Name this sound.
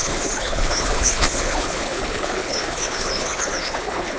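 stream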